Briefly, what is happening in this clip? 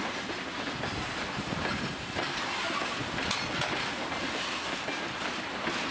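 Freight train of open gondola wagons rolling past, the wheels clicking over the rail joints in a steady clickety-clack.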